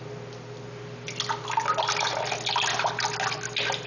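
Liquid food dye squeezed from a small plastic bottle into the water of an open toilet cistern, splashing and trickling in an irregular patter for about two and a half seconds, with a sharp click near the end. A steady low hum runs underneath.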